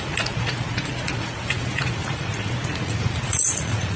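Cat lapping kefir from a plastic bowl: faint, quick wet clicks of the tongue at an uneven pace, with one sharper, louder click about three and a half seconds in.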